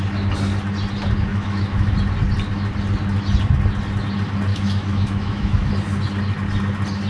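Eating sounds: metal spoons clinking and scraping against ceramic bowls and plates, with soft chewing and mouth sounds, over a steady low hum.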